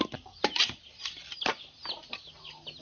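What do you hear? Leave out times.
Machete blade cutting into and splitting a green bamboo stalk.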